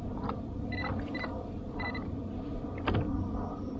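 Spinning rod and reel being worked while jigging from a kayak: short creaks, squeaks and clicks of the reel and rod, with a sharper knock about three seconds in, over a steady low hum.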